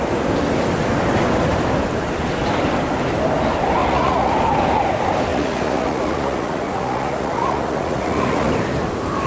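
Storm wind blowing through a snowy mountain blizzard: a steady, loud rushing, joined about a third of the way in by a thin howl that wavers up and down in pitch.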